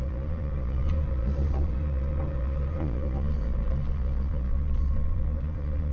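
Volvo L60E wheel loader's diesel engine running steadily, heard from inside the cab, with a steady whine over the drone and a few light knocks. It swells slightly about four and a half seconds in.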